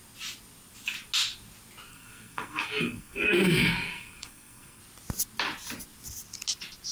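Marker pen tapping and scratching on a whiteboard in short strokes, with a board duster wiping across the board about three and a half seconds in, the loudest sound. More quick marker strokes follow.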